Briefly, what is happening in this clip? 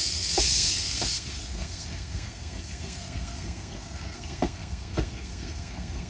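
JNR Class D51 steam locomotive and its 35-series passenger coaches rolling slowly past, the wheels clicking over the rail joints.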